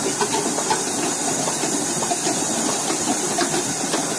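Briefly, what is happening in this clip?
Palace bottle unscrambler running: a steady mechanical hiss with frequent light, irregular clicks as plastic bottles are fed and knock along the belt conveyor.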